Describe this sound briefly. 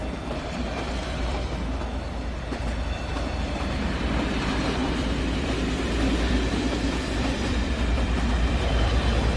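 A track-maintenance work train's hopper wagons and track machines rolling past close by: a steady rumble of steel wheels on the rails with clattering over the joints.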